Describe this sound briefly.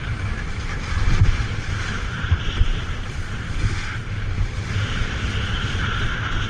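Wind buffeting the microphone with a low rumble, over the hiss of skis sliding and scraping on packed snow during a downhill run.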